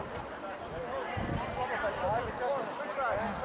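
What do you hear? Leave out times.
Distant shouts and calls of footballers across the pitch, several voices overlapping, with a few low thumps.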